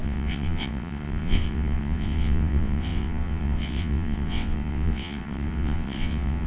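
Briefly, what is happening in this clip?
A tegu crunching a quail egg in its jaws.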